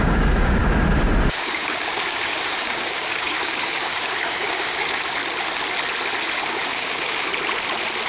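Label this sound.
stream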